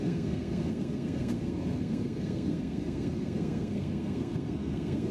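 Steady low roar inside the cabin of an Airbus A320 airliner climbing after takeoff: engine and airflow noise heard from a window seat.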